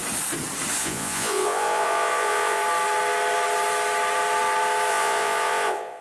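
P36 steam locomotive's whistle blows one long, loud blast of several tones at once, lasting about four seconds. It slides up slightly as it sounds and dips in pitch as it cuts off. This is the departure signal. Steam hisses before the whistle starts.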